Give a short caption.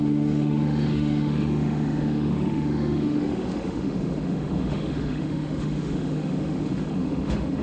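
Car engine and road noise heard from inside the cabin as the car drives along.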